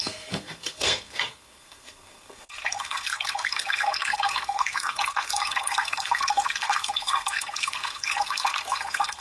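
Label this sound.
water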